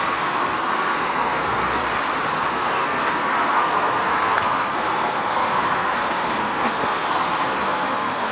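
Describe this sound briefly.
Steady road traffic noise of cars passing on a busy street.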